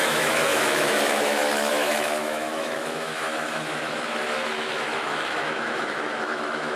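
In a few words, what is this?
motorcycle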